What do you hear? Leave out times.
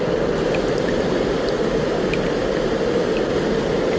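Steady rush of a shallow river flowing over cobbles.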